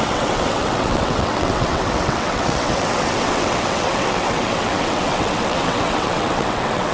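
Ocean surf washing steadily onto a sandy beach, with wind buffeting the microphone.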